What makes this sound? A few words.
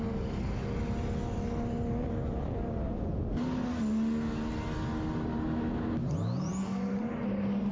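jet ski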